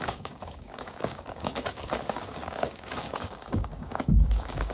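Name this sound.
plastic packet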